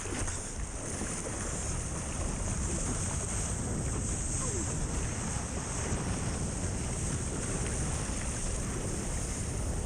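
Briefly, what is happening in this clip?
Ocean water rushing and splashing around a surfboard-mounted action camera, with wind buffeting the microphone, as a longboard paddles into and rides a wave.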